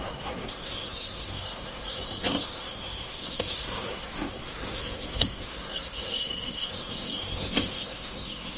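Jupiter 100 jukebox's record-changing mechanism running: a steady motor hum with mechanical rubbing and scattered clicks every second or two.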